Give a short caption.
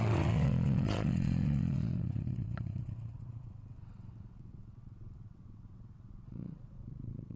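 Xsport 125 pit bike's single-cylinder four-stroke engine.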